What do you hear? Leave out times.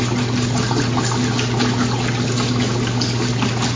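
Washing machine with water running in it: a steady rush of water over a low, even hum that does not change.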